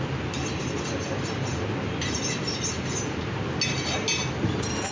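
Meat cleaver being honed with a steel rod: a run of short metal-on-metal scraping strokes with a bright ring, over a steady background hum.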